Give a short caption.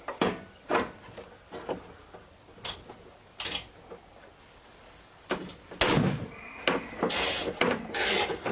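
A socket ratchet clicking in quick runs as bolts are turned.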